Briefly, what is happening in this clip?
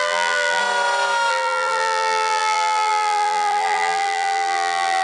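Fire engine siren wailing.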